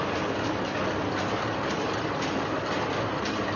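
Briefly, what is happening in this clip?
Peanut-processing machine running with a steady, dense rattle of many small clicks as peanuts pass through it.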